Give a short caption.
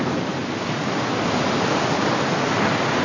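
Sea surf and wind.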